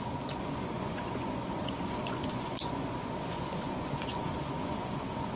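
A cat eating from a dish on the floor: soft chewing with small scattered clicks and crunches, and one sharper click near the middle, over a steady faint hum.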